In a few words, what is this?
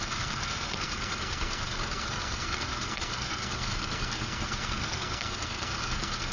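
mechanical drone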